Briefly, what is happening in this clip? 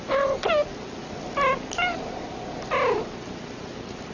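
Two domestic cats trading short meows back and forth, some twenty brief calls with pitch that rises and falls, separated by short pauses.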